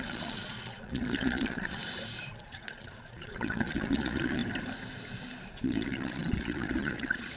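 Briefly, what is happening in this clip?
Scuba diver breathing through a regulator underwater: a short hiss on each inhale.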